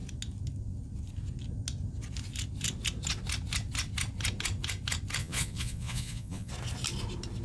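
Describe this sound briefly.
3D-printed plastic parts of a pulley joint clicking and knocking as they are handled and fitted together by hand.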